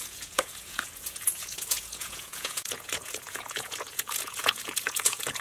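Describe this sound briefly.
A metal spoon stirring and clinking in bowls as a ground-pork mixture is worked together.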